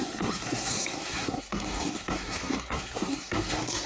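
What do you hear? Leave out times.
Footsteps knocking on the wooden planks of a boardwalk trail, a brisk, uneven run of hollow knocks.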